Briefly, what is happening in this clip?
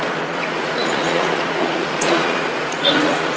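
Outdoor ambience.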